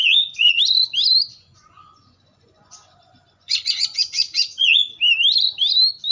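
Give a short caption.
Oriental magpie-robin singing.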